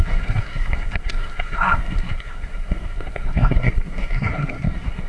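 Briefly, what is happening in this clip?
Rumble and rattling clatter of a Giant Trance X3 mountain bike rolling over a rough, rocky dirt trail, with wind buffeting a chest-mounted camera's microphone.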